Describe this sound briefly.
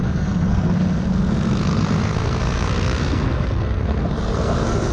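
KTM 690 Duke's single-cylinder engine running hard at road speed under heavy wind and road noise.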